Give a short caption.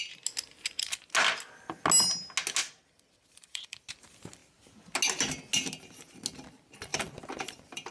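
Metal hand tools clinking and clicking as a ratchet socket wrench is picked up, handled and fitted to the cylinder-head nuts of a Vespa PX engine.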